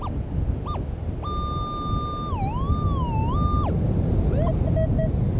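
Minelab Equinox metal detector sounding off on a buried target: two short high beeps, then a long high tone that dips in pitch twice as the coil sweeps, then a short rising beep and a few choppy lower tones near the end. Steady surf and wind noise underneath.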